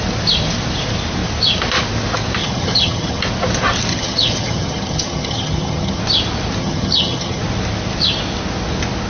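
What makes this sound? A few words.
bird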